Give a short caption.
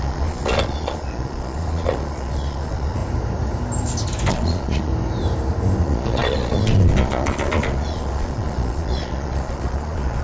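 Songbirds chirping in short, scattered calls over a steady low rumble.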